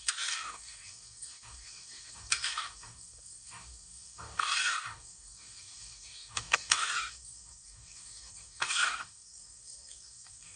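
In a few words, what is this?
spatula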